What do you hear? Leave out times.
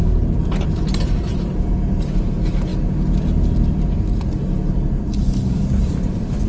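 SUV engine running under load as the vehicle climbs a rough, muddy trail.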